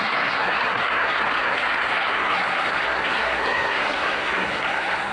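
Audience applauding, the clapping dying away near the end.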